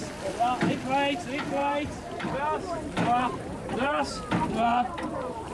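Voices calling out over the even hiss of water spraying from the hose of a hand-operated fire pump. The voices are the loudest sound.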